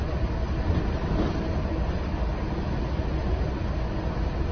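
Mark VI monorail train running at speed, heard from inside the passenger cabin: a steady low running noise with no breaks or changes.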